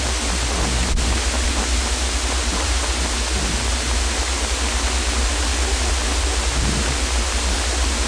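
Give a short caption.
Steady, loud hiss with a constant low hum underneath: the recording's own background noise, with no other sound standing out.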